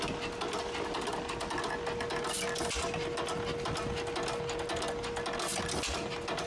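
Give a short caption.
Antique single-cylinder flywheel gas engine running, with a fast steady clatter of valve gear and belt-driven machinery and a steady hum underneath.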